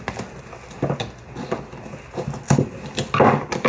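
Handling noises from undressing a fashion doll: fabric rustling and small clicks and taps of plastic, with a sharper knock about three and a half seconds in.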